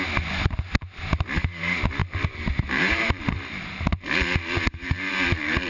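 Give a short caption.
Motocross bike engine ridden hard, revving up and falling back again and again as the rider works the throttle and gears.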